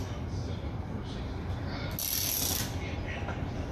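Ratchet wrench being worked on the top mounting bolt of an engine hoist's hydraulic cylinder, giving a short burst of fast ratcheting clicks on each back-swing, one about two seconds in, following the tail of another at the start.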